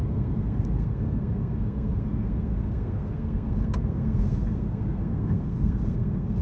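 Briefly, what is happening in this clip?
Steady low road and engine rumble of a car heard from inside the cabin while driving.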